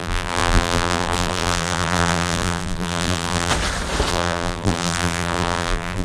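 Cardboard, plastic wrap and foil bubble insulation rustling and crinkling as packing is pulled out of a box by hand, with a faint steady low hum underneath.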